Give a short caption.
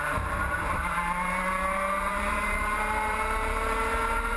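Two-stroke racing kart engine at full racing pace.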